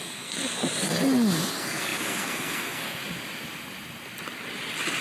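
Surf washing on the shore, a steady rush that swells near the end. A short murmured voice about a second in.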